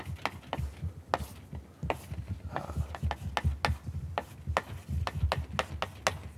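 Chalk tapping and scraping on a blackboard as a formula is written by hand: a faint, irregular run of sharp little clicks, about three or four a second.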